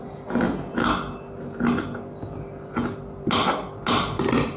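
Kitchen knife chopping a red onion on a wooden board: about seven short knocks at uneven spacing as the blade strikes through to the wood.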